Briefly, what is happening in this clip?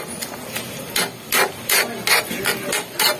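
A metal ladle scraping and clanking against a metal wok while stirring grated papaya in thick coconut milk. The knocks come in quick clusters.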